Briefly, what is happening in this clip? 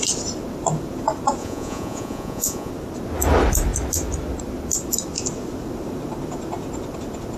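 Mechanical pencil lead scratching on drawing paper in short bursts of quick strokes.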